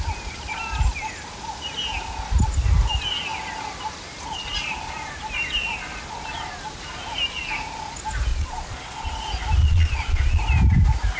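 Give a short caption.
Wild birds calling in the bush with many short chirps and whistles, over a steady high drone. Irregular low rumbles come and go.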